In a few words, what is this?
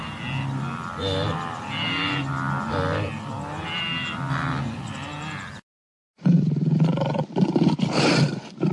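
lion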